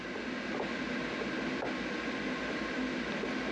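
A few faint clicks and taps of Hornby model railway track being handled and lined up to join, the clearest about one and a half seconds in, over a steady room hum.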